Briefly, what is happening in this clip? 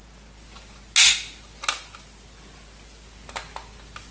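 Scattered sharp plastic clicks and snaps from an electrical switch plate and its wires being handled as old switches are taken out. There are about seven.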